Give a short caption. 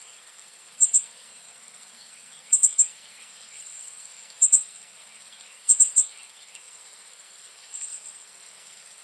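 Northern cardinal fledgling calling.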